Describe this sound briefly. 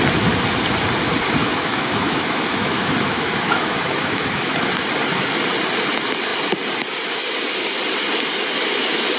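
Floodwater of a river in spate rushing through white-water rapids, a loud steady rush of water.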